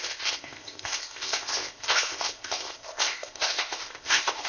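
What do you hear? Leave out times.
Plastic wrapper of a Match Attax trading-card pack crinkling and crackling as it is torn open by hand.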